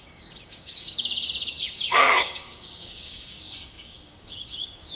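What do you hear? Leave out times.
Roe buck barking.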